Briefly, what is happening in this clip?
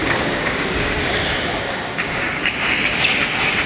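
Table tennis balls clicking irregularly and overlapping as they are hit and bounce on tables, bats and floor at many tables at once in a large hall, over a background murmur of voices.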